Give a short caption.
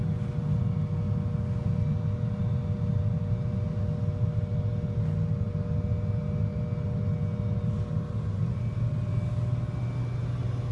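Caterpillar 950 wheel loader's diesel engine running steadily, heard from inside the cab as a constant low hum with a steady higher whine above it.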